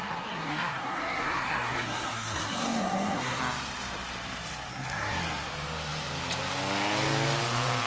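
Race car engines running on a circuit, one car accelerating, its engine pitch rising through the gears.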